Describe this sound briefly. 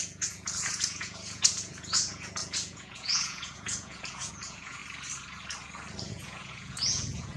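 Macaques grooming in a tree.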